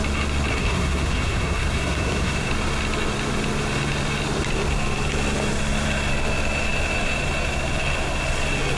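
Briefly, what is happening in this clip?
Steady outdoor night ambience.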